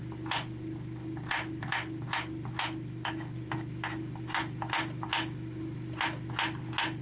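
Kitchen knife chopping carrot on a wooden cutting board: sharp knocks of the blade striking the board, about two half a second in uneven runs. A steady low hum runs underneath.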